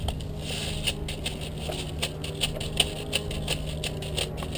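Scattered airsoft fire: an irregular run of sharp clicks and snaps, about three or four a second.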